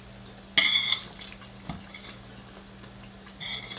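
Metal spoon scraping and clinking against a ceramic plate while scooping up paella: a ringing scrape about a second in and a shorter one near the end, with a few faint small clicks between.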